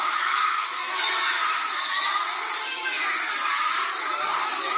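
A whole class of young children's voices raised together in chorus, loud and continuous.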